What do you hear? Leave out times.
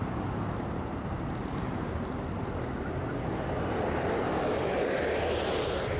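Busy road traffic of motorcycles, cars and trucks going by.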